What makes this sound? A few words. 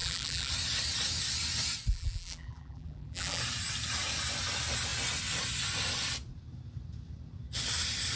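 spray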